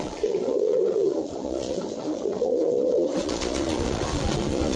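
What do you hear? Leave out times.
A flock of Alföldi-Körösi tumbler pigeons cooing, many low coos overlapping without a break, with a few short bursts of noise among them.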